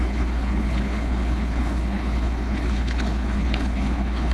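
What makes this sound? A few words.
keyboard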